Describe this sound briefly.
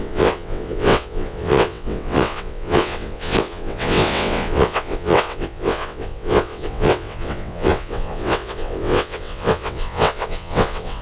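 Shaved ice crunching between the teeth, close-miked.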